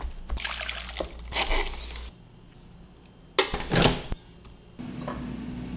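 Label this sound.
blender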